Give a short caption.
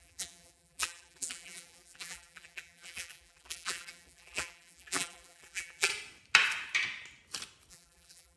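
Slime being pulled out of and squeezed from thin plastic toy-shaped containers: quick crackling, crinkling and sticky clicking.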